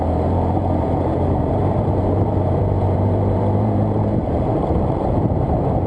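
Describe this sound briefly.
Single-cylinder motorcycle engine running steadily while riding a rough dirt track, mixed with constant wind and road noise.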